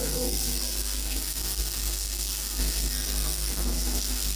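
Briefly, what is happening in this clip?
Marker writing on a whiteboard, faint against a steady room hiss and mains hum.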